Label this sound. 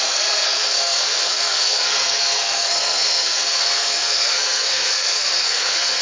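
sandblaster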